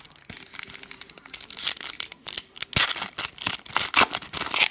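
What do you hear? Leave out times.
Foil trading-card pack wrapper being torn open and crinkled by hand.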